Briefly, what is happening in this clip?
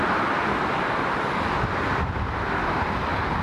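Airbus A380's four jet engines at high go-around power as the aircraft climbs away overhead, a steady loud noise. Gale-force wind buffets the microphone with uneven low rumbles.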